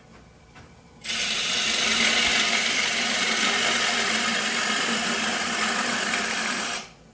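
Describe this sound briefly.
A gouge shearing the outside of a spinning yew-and-mahogany bowl blank on a wood lathe: a hissing, scraping cut in several passes, each stopping abruptly for a moment.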